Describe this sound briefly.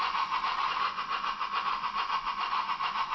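H0-scale model of the class 498.1 Albatros steam locomotive running.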